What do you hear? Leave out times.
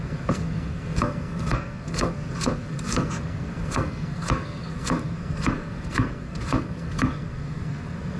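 Kitchen knife chopping carrot on a cutting board.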